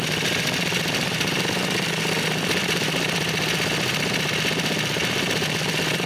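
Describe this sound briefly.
Racing ride-on lawn mower engines running at idle.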